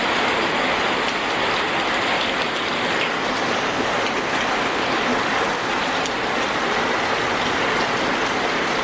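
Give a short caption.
Heavy rain splashing steadily onto a flooded paved floor and its shallow standing water: a dense, even hiss of countless drops.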